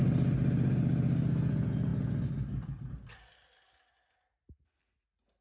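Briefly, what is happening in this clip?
Can-Am Renegade 1000's freshly rebuilt Rotax V-twin engine being started for the first time after the rebuild.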